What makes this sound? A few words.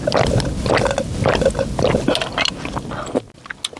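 drinking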